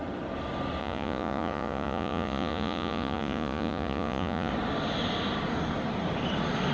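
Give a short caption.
ATR 72-600 turboprop airliner on landing approach, its twin engines and propellers running as a steady hum with a thin steady whine.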